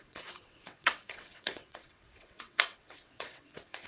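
Tarot deck being shuffled by hand: faint, uneven taps and swishes of cards sliding against each other, about a dozen in all.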